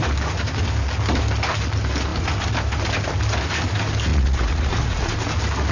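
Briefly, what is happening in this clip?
Large hailstones pelting down in a violent storm: a dense, irregular clatter of hard ice impacts over a deep, steady rumble, all very loud.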